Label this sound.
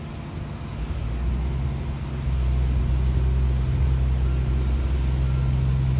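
diesel train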